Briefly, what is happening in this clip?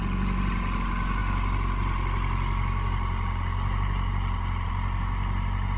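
Ferrari 488 Spider's twin-turbo V8 with an IPE exhaust, idling and burbling as the car creeps along at walking pace.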